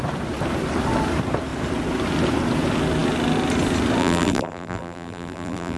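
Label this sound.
fireworks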